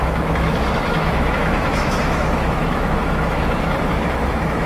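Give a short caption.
Diesel locomotive engine running with a steady low drone as the locomotive creeps forward at low speed, with a couple of faint high clicks.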